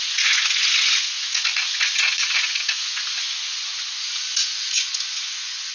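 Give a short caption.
Scattered sharp clicks and scraping over a faint hiss as a new plastic sump pan is held up against a ZF 6HP26 automatic transmission and its bolts are started by gloved hands.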